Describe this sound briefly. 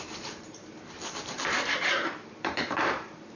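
A knife cutting lengthwise through a whole pineapple and its rind on a cutting board.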